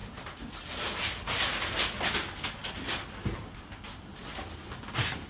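Whirlpool WFO3P33DLXUK dishwasher in its rinse phase: water from the spray arms splashing and swishing inside the tub in uneven surges, with a few soft low thumps.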